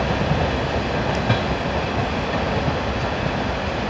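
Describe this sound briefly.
Train hauled by a 2M62M diesel locomotive rolling past at steady speed, its wheels clattering over the rail joints, growing slightly fainter.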